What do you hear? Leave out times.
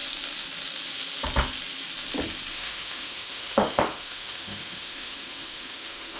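Pork meatballs and bok choy stems sizzling steadily in a hot skillet, with a few sharp clanks against the pan.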